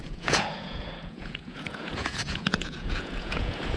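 Small clicks and rustles of a hooked bass being handled and a tail-spinner lure worked free with pliers, over light wind noise on the microphone. One sharper click comes about half a second in, and a quick run of clicks near three seconds.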